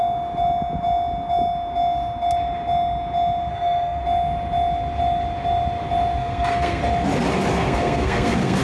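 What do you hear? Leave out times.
Japanese level-crossing warning bell dinging in a steady repeating rhythm.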